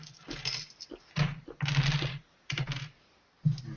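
A handful of six-sided dice shaken and rolled onto a wooden tabletop: a run of clattering clicks.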